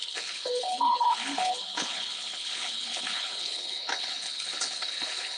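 Wet squelching and scraping of bare hands kneading spice-coated pork chunks in a steel bowl, mixing in the marinade. About a second in, a brief phrase of a few stepped pitched notes sounds over it, and a thin steady high tone runs underneath.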